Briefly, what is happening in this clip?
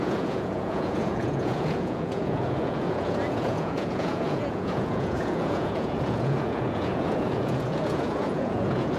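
Two small cars driving round the vertical wooden wall of a well of death: a loud, continuous rumble of their engines and of tyres rolling over the wooden planks.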